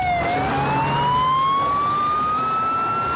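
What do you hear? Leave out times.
Emergency-vehicle siren in a slow wail.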